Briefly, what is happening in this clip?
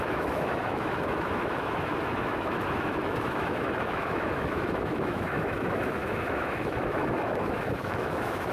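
Steady wind rush buffeting the microphone of a camera riding along on a moving electric scooter.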